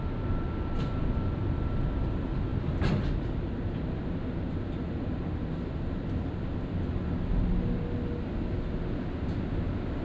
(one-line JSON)
{"title": "Montreal: Place St-Henri Station (inside train) - Place St-Henri Station (inside train)", "date": "2009-03-19 19:52:00", "description": "equipment used: Olympus LS-10 & OKM Binaurals\nInside a metro car on the orange line heading east, the train was shut off for almost 10 minutes. It was shockingly quiet with the engine and fans off... Listen for when it starts back up.", "latitude": "45.48", "longitude": "-73.59", "altitude": "22", "timezone": "America/Montreal"}